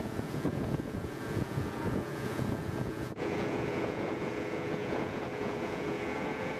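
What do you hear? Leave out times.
Speedboat running fast on twin Yamaha 200 outboard motors: a steady engine drone under wind buffeting the microphone and rushing water.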